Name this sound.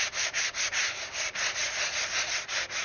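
sanding block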